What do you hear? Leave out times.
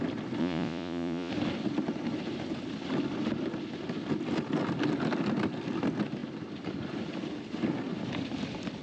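Dog sled runners sliding over a packed snow trail: a steady rumbling hiss with small crackles, picked up by a camera riding on the sled, with some wind on the microphone.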